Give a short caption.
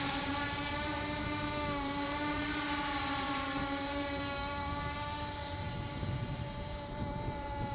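Scarab Avatar tricopter's electric motors and propellers buzzing in flight, several tones rising and falling together as the throttle changes.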